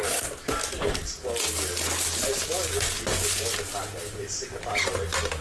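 A small metal trading-card tin being handled and opened: a few sharp clicks and knocks from the tin and its lid, with light rustling in between.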